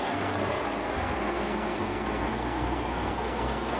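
Container semi-trailer truck's diesel engine running as the truck drives past, with a steady, even noise throughout.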